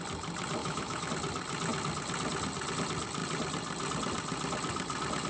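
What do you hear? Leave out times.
Sewing machine running steadily at speed, stitching a quilt.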